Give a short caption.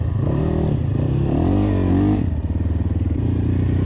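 Enduro motorcycle engines running in a rocky gully: a steady idle close by while another dirt bike's revs rise and fall several times as it climbs over stones.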